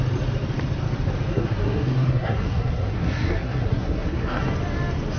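City street traffic: a steady low rumble of vehicle engines, with snatches of passers-by's voices.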